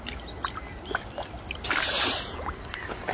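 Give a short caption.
Light water splashing and sloshing as a hooked carp is drawn into a landing net at the bank.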